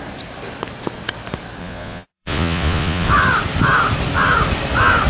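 A bird calling four times in a row, short harsh calls about half a second apart, over a low wind rumble on the microphone. Before them, after a cut, a quieter stretch holds only a few faint clicks.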